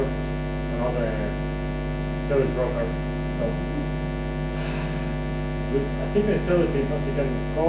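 Steady electrical mains hum on the recording, with faint, distant speech coming through in short snatches.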